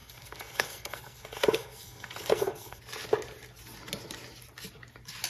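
Plastic bump-feed head of an Atlas 80V string trimmer being twisted by hand to wind new line onto its spool, with soft clicks a little faster than once a second as it turns.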